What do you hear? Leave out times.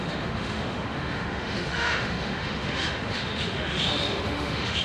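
Birds chirping and calling: many short, high calls scattered throughout, over steady outdoor background noise.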